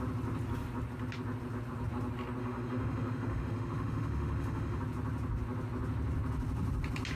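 A steady low mechanical hum runs throughout, with a couple of light clicks about a second in and near the end.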